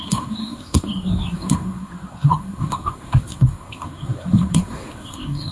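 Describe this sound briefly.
Computer keyboard keys clicking at irregular intervals as someone types. A small bird chirps in short twittering bursts a few times in the background.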